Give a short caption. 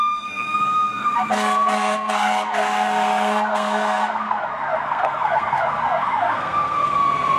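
Fire apparatus sirens on an emergency response.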